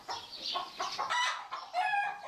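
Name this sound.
rooster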